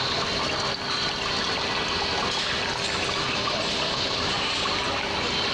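Water spilling over the rim of a tabletop crystal-ball fountain and splashing steadily into the basin below, with a faint steady hum underneath.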